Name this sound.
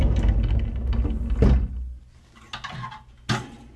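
closet door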